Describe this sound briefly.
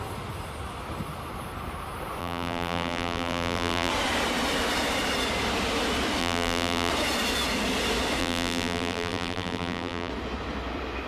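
A train rolling past on the main line.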